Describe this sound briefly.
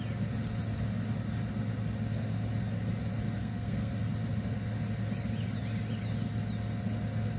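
A steady low mechanical hum that starts abruptly and holds unchanged, with faint short high chirps now and then.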